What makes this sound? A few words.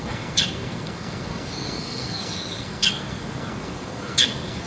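shrike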